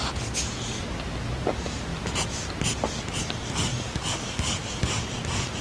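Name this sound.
pencil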